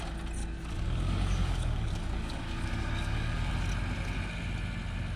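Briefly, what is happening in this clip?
Diesel farm tractor engine pulling a loaded trolley, running steadily.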